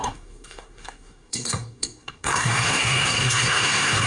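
A few knocks and clicks, then a little past halfway an electric hand mixer switches on and runs steadily, its beaters whisking egg whites in a glass bowl, with a high whine that rises as it comes up to speed and then holds.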